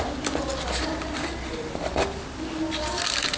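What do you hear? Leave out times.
Parchment paper rustling and crinkling as a gloved hand turns baked scones over in an air fryer basket, in faint, irregular bursts.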